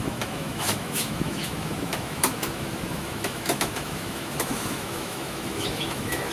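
Scattered sharp metal clicks and taps from a spark plug socket wrench being fitted into the spark plug well of a Honda Airblade 150 scooter engine, as the new plug is set in place.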